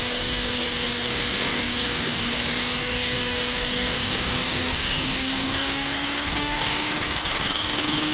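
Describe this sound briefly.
Motorcycle engine pulling hard at high revs, its note climbing steadily with a couple of small steps.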